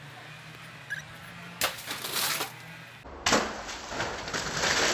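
A water balloon bursts against a brick wall about three and a half seconds in: a sudden smack, then about two seconds of splashing spray. A shorter noisy burst comes just before, about two seconds in.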